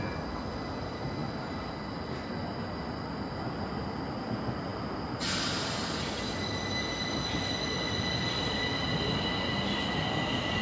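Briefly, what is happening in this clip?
Stockholm metro train running.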